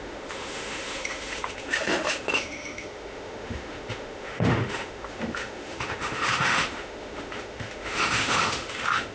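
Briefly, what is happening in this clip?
Gritty mineral potting mix (DIY pon mix) being scooped and poured into a small jar around a plant's roots. It comes as a series of short rattling pours with a few sharp clicks, separated by quieter pauses.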